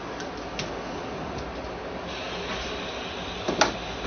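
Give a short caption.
A glassblowing bench torch's gas hissing as it is opened and lit.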